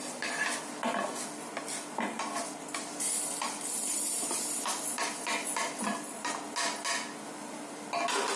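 Spatula scraping and knocking on a non-stick frying pan as roasted urad dal is scraped out of it, with irregular clicks and taps. About seven and a half seconds in comes a louder rush as the dry lentils pour into a steel mixer-grinder jar.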